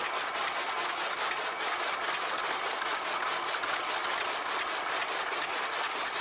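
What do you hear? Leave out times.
Toka chaff cutter running steadily, its flywheel-driven blades chopping green fodder stalks into chaff with a fast, even clatter.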